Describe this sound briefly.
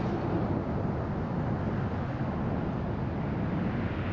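Traffic and road noise from a car driving on city streets: a steady rush of tyres and engines with vehicles passing.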